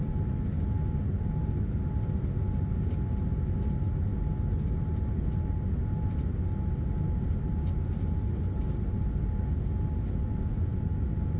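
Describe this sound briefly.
Cabin noise inside a Boeing 787-10 on approach with flaps extended: a loud, steady low rumble of airflow and engines, with a thin steady tone over it.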